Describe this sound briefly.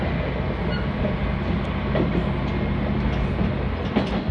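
Diesel railcar running along the line, heard from inside at the front: the engine runs steadily.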